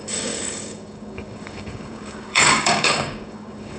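Flocão poured from a glass bowl into a stainless-steel mixer bowl makes a soft hiss. About two and a half seconds in comes a sharp, ringing clink of the glass bowl knocking against the metal bowl, with a smaller knock just after.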